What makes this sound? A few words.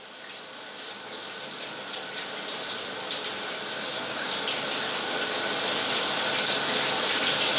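rushing noise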